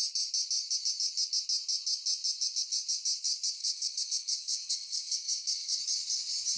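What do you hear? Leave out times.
A cicada singing at close range.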